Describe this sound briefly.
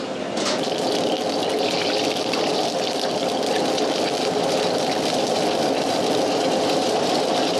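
Powerful gas wok burner running with a steady rush as rice is stir-fried in a wok.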